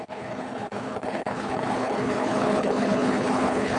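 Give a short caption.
Steady mechanical hum of a motor or engine running.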